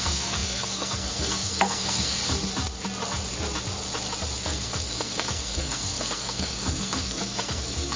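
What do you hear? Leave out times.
Bell pepper, onion and breaded nuggets sizzling in oil in a nonstick frying pan, stirred and scraped with a wooden spatula, with irregular knocks of the spatula against the pan.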